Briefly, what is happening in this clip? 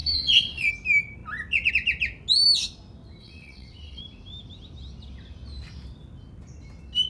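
Oriental magpie-robin (kacer) singing in bursts.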